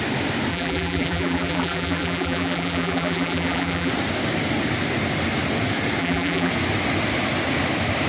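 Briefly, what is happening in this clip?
Small waterfall's white water rushing over rock ledges into a pool.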